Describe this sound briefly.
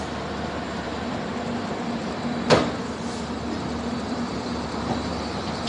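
Passenger train coaches rolling past on the track: a steady rumble with a low hum.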